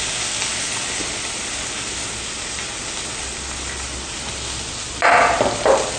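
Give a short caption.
Grated banana frying in hot oil with cumin and green chilli, a steady sizzling hiss.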